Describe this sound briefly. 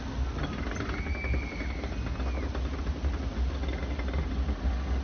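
Log flume boat being carried up the lift hill: a steady mechanical rumble and rattle from the lift conveyor.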